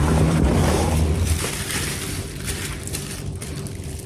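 Handling and rustling of plastic wrapping and a cardboard box as a small action figure is taken out and unwrapped, with one sharp click about half a second in.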